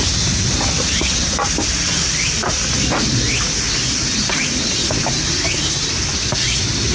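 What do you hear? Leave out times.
A steady high chorus of cicadas singing.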